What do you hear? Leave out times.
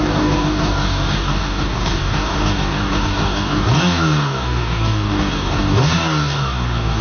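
1999 Sea-Doo XPL's ported 1000cc two-stroke twin, a bored-out 951, running on its first firing after a rebuild, exhaling through a White pipe with the resonator deleted. It idles unevenly.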